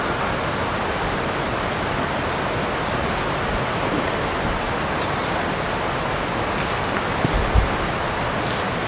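Forest ambience: a steady hiss with runs of faint, very high-pitched chirps, densest and loudest near the end, where a few soft low thumps also come.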